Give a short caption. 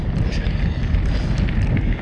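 Mountain bike ridden along a dirt singletrack: steady wind buffeting on the microphone with tyres rolling over dirt, and scattered knocks and rattles from the bike over bumps.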